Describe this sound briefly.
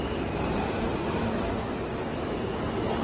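New York City subway train running along a station platform.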